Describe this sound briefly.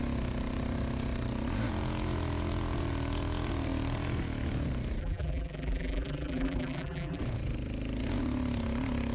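KTM 690 Enduro's single-cylinder engine running under way, its pitch rising and falling with the throttle, over a steady low rumble of wind on the helmet microphone.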